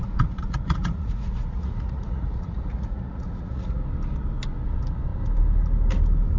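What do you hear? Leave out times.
Interior sound of an Audi A3 30 TFSI on the move: a steady low engine and road rumble.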